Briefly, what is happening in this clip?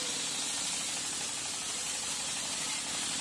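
Large engine-driven circular sawmill blade ripping teak into boards, with the machine's steady drone underneath.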